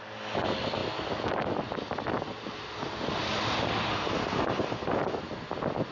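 Wind buffeting the microphone in irregular gusts, over the engines of a line of Corvettes driving by.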